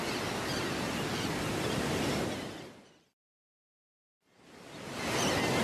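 Steady outdoor ambience, an even hiss with faint high chirps, fades out about two and a half seconds in. After about a second and a half of silence, a steady rush of surf on a rocky shore fades in.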